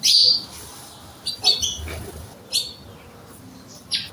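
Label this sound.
parakeet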